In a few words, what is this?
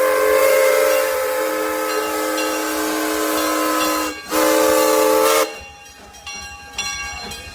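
train whistle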